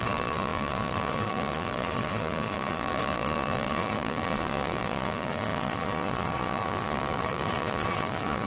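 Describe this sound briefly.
Diesel engine of a Grove mobile crane running steadily.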